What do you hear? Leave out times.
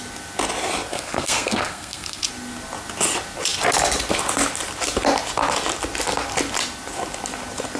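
Clear plastic shrink-wrap being torn and peeled off a cardboard phone box, crinkling and crackling in irregular bursts as the box is turned in the hands.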